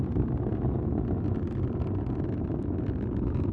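Delta IV rocket in powered ascent, its RS-68 main engine and two strap-on solid rocket motors heard as a steady low rumble about 35 seconds into flight.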